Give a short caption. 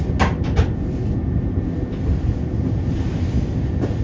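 Cab of a Škoda RegioPanter electric multiple unit standing at the platform: a steady low rumble with a faint hum.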